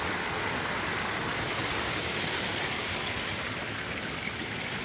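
Small cascade of a mountain stream, water rushing steadily between boulders, easing off slightly near the end.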